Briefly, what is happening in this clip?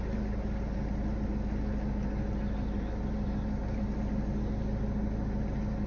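Narrowboat engine running steadily while cruising, an even low hum that holds unchanged.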